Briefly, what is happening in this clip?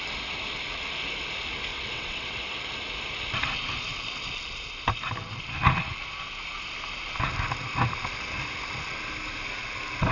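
Tracked mini truck driving on its rubber tracks, a steady running noise.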